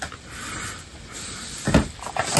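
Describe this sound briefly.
Close handling noise, first quiet with a few faint clicks.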